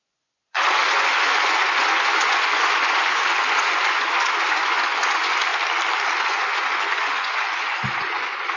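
Audience applauding, starting abruptly about half a second in after a moment of silence and easing off slightly toward the end. A single low thump near the end.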